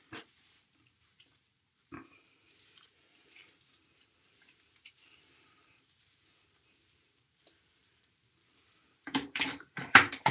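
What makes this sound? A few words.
dog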